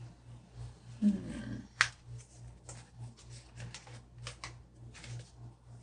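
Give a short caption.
Planner stickers being handled and pressed onto a paper page: scattered light clicks and paper ticks.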